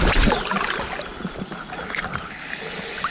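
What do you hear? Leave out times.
Light lapping and sloshing of lake water while a spinning rod and reel are handled.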